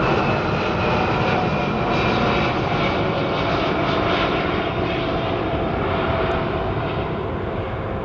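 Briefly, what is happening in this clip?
Airbus A319-132 airliner on final approach with landing gear down.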